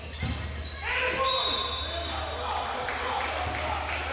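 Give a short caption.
Basketball game in a gym: a ball bouncing on the hardwood floor, short high shoe squeaks and players' and spectators' voices, echoing in the large hall over a steady low hum.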